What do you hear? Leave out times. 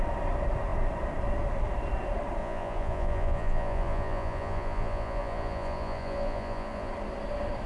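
LKAB IORE twin-section electric locomotive (Bombardier TRAXX) hauling a long train of iron-ore wagons past: a steady low rumble with a steady whine on top.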